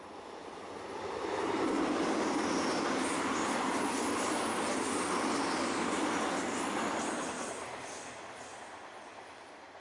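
Hamburg S-Bahn electric multiple unit passing close by. The rumble of wheels on rail swells over about two seconds, stays loud for several seconds with a brief high wheel squeal, then fades as the train moves away.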